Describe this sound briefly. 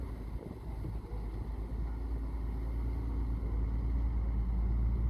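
Heavy diesel dump truck, loaded with rock, driving over dirt.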